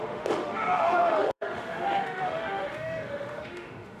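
A pitched baseball smacks into the catcher's mitt about half a second in, followed by shouting voices; the sound drops out for an instant at about one and a half seconds, then voices chatter more quietly.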